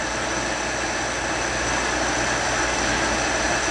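Steady, even background hiss (room tone) with no distinct events.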